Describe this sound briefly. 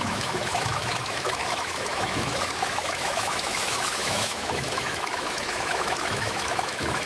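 Shallow stream running steadily over rocks, a continuous trickling rush of water.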